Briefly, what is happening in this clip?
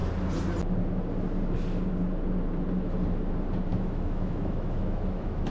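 Express coach buses' diesel engines idling at a terminal platform: a steady low drone.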